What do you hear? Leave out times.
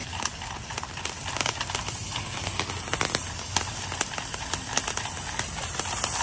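Seal-shaped Ocean Theater novelty fountain firework spraying sparks.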